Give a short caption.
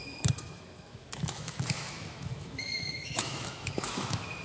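Badminton court sounds between rallies: scattered sharp hits and thuds like rackets striking shuttlecocks, and short high squeaks like shoes on the court mat.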